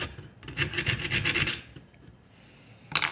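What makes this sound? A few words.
file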